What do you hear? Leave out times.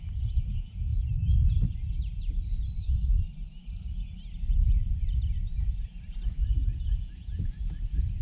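Many small birds chirping and singing in a dense early-morning chorus over a steady, uneven low rumble.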